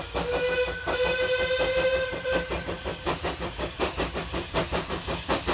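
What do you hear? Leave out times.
Two small steam locomotives double-heading a train, their exhaust beats chuffing rapidly and getting louder as they approach.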